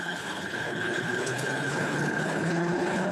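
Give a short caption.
Kintetsu 7000 series electric train's Mitsubishi IGBT-VVVF inverter and traction motors pulling away from a stop.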